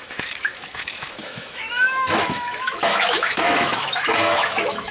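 A stranded domestic cat meowing: one gliding meow about two seconds in, then louder, harsher cries, with water splashing as someone wades through the flood.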